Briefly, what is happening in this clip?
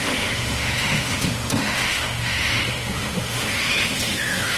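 Aluminium dinghy hull scraping and dragging over grass and dirt as a rope from a vehicle hauls it up a riverbank, in repeated rasping pulls.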